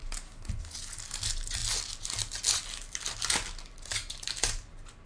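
Foil wrapper of a Bowman University Chrome trading card pack crinkling and tearing as it is worked open by hand, a dense run of sharp crackles starting about half a second in.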